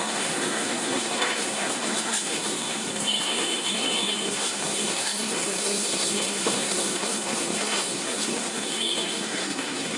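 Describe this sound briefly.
Kothu parotta sizzling on a flat griddle as a metal spatula stirs and scrapes it, with a few sharp clinks of the spatula on the griddle.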